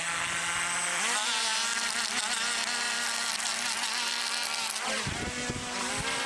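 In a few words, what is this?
drone motor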